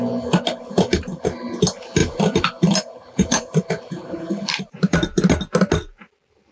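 Metal beaters of an electric hand mixer clicking and knocking against the side of a glass bowl while whipping egg whites into meringue: a rapid, irregular run of clicks that stops about six seconds in.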